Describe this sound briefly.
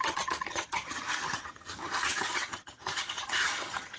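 Paper wrapping on a small parcel being handled and torn open by hand.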